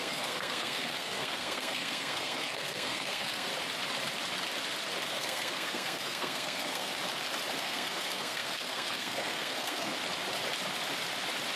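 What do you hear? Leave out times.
Hail falling heavily and steadily, a dense hiss and patter of hailstones striking the ground, with an occasional sharper tick standing out.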